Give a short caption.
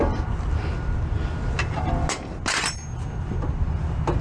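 Metal-on-metal clicks and clanks of large slip-joint pliers on a brake caliper as its pistons are squeezed back in for new pads.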